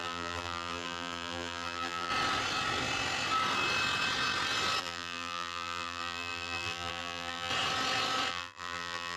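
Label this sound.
power tool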